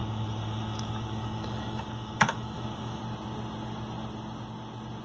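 A single sharp keystroke click on a computer keyboard about two seconds in, with a fainter tap near one second, over a steady low electrical hum.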